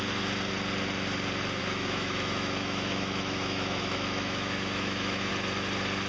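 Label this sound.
lawn mower engine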